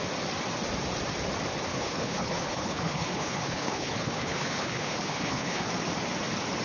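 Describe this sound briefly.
Water rushing steadily through a breach opened in a beaver dam, pouring down over the sticks and mud into the channel below as the pond drains.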